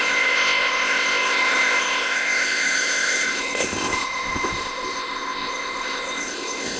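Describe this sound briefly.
Steam cleaner running.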